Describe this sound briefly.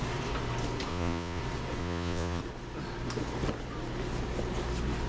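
Heavy cardboard boxes of Coca-Cola syrup handled off a hand truck and stacked, with several knocks and thuds and cardboard scraping, over a steady low machinery hum.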